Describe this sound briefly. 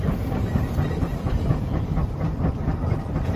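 The 150 Case steam traction engine running under heavy load as it pulls a 44-bottom plow.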